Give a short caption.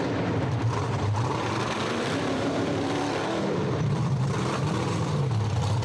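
Rock bouncer's engine revving hard as the buggy claws up a loose dirt hill, its pitch rising and falling again and again as the driver blips the throttle.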